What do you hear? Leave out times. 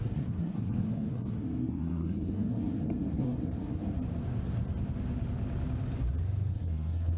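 Motorcycle engine running while riding slowly through town traffic.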